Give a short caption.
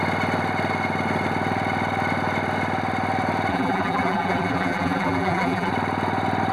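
Small engine of a walk-behind cultivator running at a steady speed as it works the soil between rows of Welsh onions.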